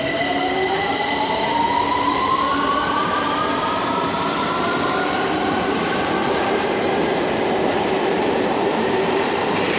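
London Underground train pulling out of a station platform, its traction motors whining in several tones that climb steadily in pitch as it accelerates, over the rumble of the wheels on the track. The sound cuts off abruptly near the end.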